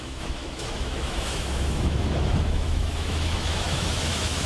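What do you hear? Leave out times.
Rough surf crashing and churning against a concrete seawall, swelling loudly several times as waves break. Wind buffets the microphone with a low rumble.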